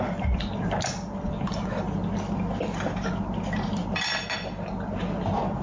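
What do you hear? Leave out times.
Chopsticks and utensils clicking and clinking against plates and takeaway containers during a meal: scattered short knocks over a steady low hum.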